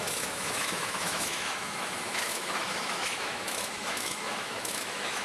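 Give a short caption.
High-speed top-load cartoner and its conveyors running at production speed: a steady mechanical clatter of many rapid clicks over a constant hiss, with a faint high whine.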